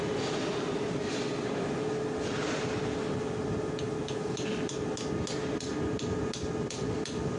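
Hammer striking a steel drift punch about a dozen times in quick succession, roughly three blows a second, starting about three and a half seconds in. It is driving a ball bearing of the welding machine's cooling-fan motor, which was replaced because of bearing play.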